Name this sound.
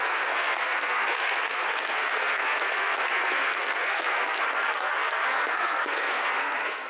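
audience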